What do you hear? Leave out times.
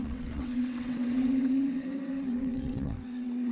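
Mountain bike descending a rough dirt and gravel singletrack: constant rattling of the bike and tyres over stones and roots, with frequent knocks and wind on the microphone.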